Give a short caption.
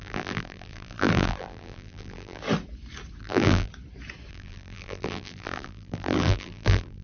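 Elastic compression bandage being unrolled, pulled taut and wound around a leg, giving short crackling sounds at irregular intervals.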